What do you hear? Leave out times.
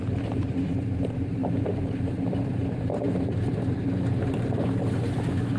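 A Ford truck crawling slowly over a rocky dirt road, its engine running steadily with a low hum while loose rocks click and crunch under the tyres. The sound grows slightly louder as it approaches.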